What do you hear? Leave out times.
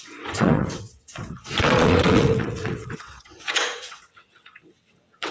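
A glass sliding door rolling along its track.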